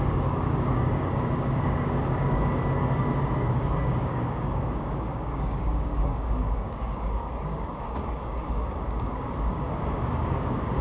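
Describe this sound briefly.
Passenger train running along the line, heard from inside the car: a steady low rumble of wheels on rail with a faint steady whine.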